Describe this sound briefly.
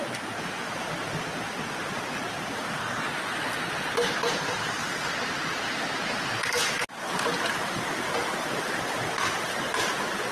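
A stream rushing steadily over stones.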